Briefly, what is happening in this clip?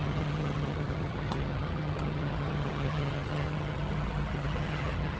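Motorcycle engine running steadily while riding along a city street, with road noise from the ride.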